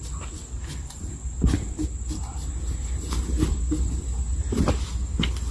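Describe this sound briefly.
A steady high-pitched insect drone, with a few short knocks and scuffs from footsteps on sawdust and leaves.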